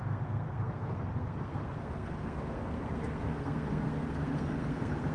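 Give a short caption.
Steady low rumble of motor-vehicle engine and traffic noise.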